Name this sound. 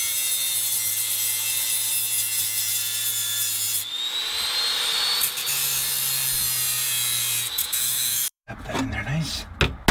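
angle grinder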